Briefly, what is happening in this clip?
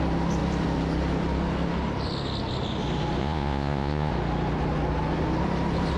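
Kart engine heard onboard, running hard through a lap.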